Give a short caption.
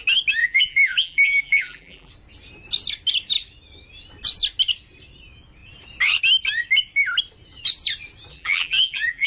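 Male Oriental magpie-robin singing loudly.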